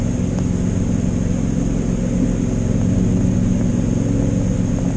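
Steady muffled underwater rumble and hum picked up by a camera submerged in a pond, with a faint high whine throughout and a few faint clicks.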